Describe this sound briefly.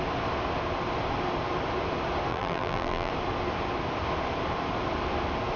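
Cooling fans of rack servers running, a loud steady whir with faint steady hum tones under it.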